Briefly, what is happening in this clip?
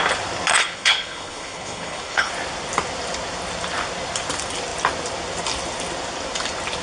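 Metal spoon stirring ground chicken, minced garlic and raw egg in a glass bowl, knocking and clinking against the glass.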